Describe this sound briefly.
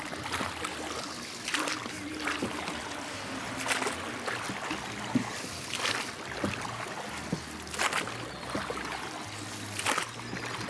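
Water splashing and sloshing.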